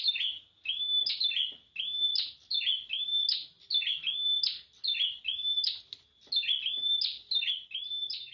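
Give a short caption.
Prenjak wulung, a prinia, calling over and over.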